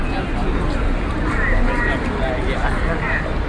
Shanghai Railway Station - In the train station plaza
In the train station plaza, Store ads sound, Traffic Sound, The crowd, Binaural recording, Zoom H6+ Soundman OKM II
Shanghai, China, 23 November 2013